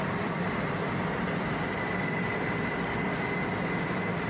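Steady hum of a running fan, with a faint high whine held on one pitch over a low drone.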